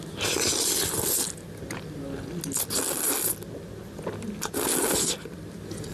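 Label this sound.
eating noodles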